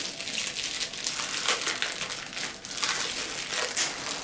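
Plastic wrapping crinkling and crackling irregularly as it is pulled off a small speaker by hand.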